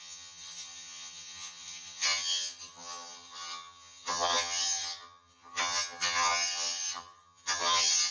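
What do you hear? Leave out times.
Flat spatula stirring and scraping scrambled egg in a hot metal wok, with a light sizzle.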